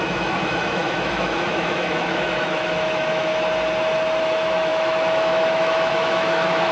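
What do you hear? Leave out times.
Cockpit noise of an L-29 Delfín jet trainer in flight: the steady rush of its single turbojet and the airflow, heard inside the canopy.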